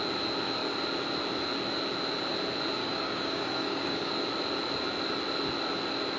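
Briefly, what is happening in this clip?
CNC vertical machining centre milling: the spindle and cutter run steadily with a high-pitched whine, over the hiss of flood coolant spraying on the workpiece, heard through the machine's enclosure.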